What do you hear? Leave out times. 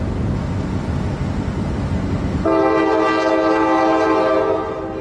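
Diesel freight locomotive air horn sounding the grade-crossing signal, long, long, short, long, over the low rumble of the locomotive's diesel engine. After the last blast the horn stops and a steady rushing noise carries on.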